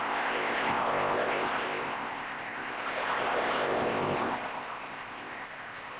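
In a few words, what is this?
ocean waves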